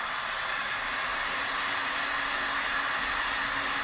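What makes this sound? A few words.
hot-air dryer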